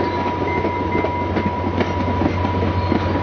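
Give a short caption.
New Mexico Rail Runner Express passenger train rolling past.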